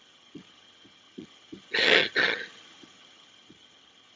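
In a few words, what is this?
breathing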